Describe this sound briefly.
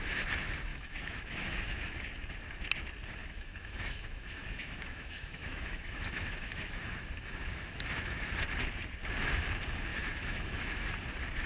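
Mountain bike riding down a stony gravel track: steady tyre noise over loose stones with rattling and a few sharp knocks, and wind rumbling on the microphone.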